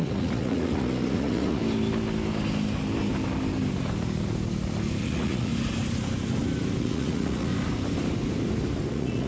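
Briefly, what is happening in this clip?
Motorcycle engines running loudly, their pitch rising and falling with the throttle.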